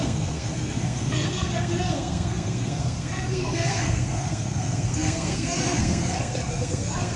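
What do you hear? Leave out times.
Crowded street noise: motorcycle engines running steadily under the indistinct chatter of many people.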